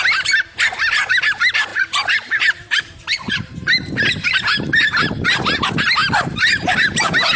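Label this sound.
animal calls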